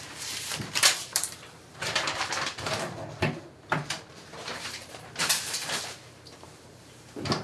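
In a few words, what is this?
paper handling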